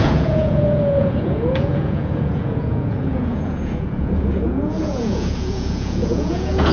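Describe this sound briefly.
Volvo B7RLE single-deck bus heard from inside: the six-cylinder diesel engine and drivetrain running, with whining tones that rise and fall in pitch.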